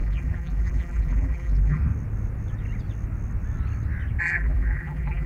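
Crows cawing in alarm at a person close by: a few short caws in the second half, the loudest about four and a half seconds in, over a steady low rumble.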